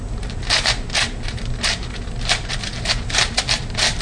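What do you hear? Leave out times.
ShengShou 8x8x8 puzzle cube being speedsolved: rapid, continuous clicking and clacking of plastic layers being turned, with a couple of short pauses.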